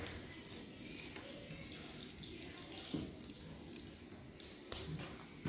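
Soroban abacus beads flicked by fingers: scattered sharp clicks at uneven intervals, the loudest about four and a half seconds in.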